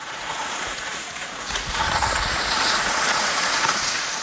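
Skis sliding and scraping over groomed snow while skiing downhill, with wind buffeting the microphone. The sound grows louder about two seconds in, with a low rumble of wind and a stronger hiss from the skis.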